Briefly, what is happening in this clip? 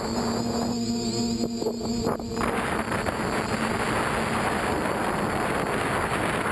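Dead Cat 450 quadcopter's electric motors and propellers whirring in flight, heard from the onboard camera with wind rushing over its microphone.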